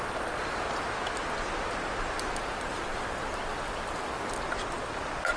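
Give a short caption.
Steady outdoor hiss with a few short sharp clicks.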